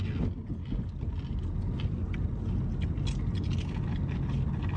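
Steady low rumble of a moving car heard from inside the cabin, with scattered light clicks and rustles over it.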